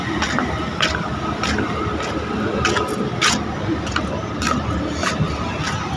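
Low rumble of slow, jammed street traffic, with light clicks about every half second and a faint steady tone above it.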